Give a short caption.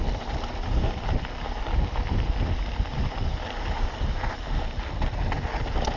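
Wind buffeting the microphone of a helmet-mounted action camera on a fast full-suspension mountain bike descent, mixed with the steady rattle and clatter of the bike over rough dirt trail.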